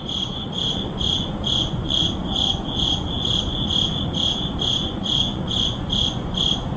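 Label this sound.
cricket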